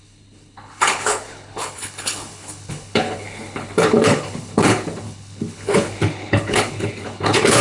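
Irregular knocks, clicks and scrapes of plastic and wooden parts being handled as the concealed cistern and its wooden cabinet are put back together. It is near quiet for the first second, then the knocks come more often and louder toward the end.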